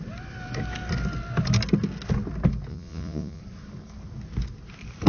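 Scattered knocks and thumps of handling in a small fishing boat, likely a freshly caught crappie being put into the fish box, over a low rumble.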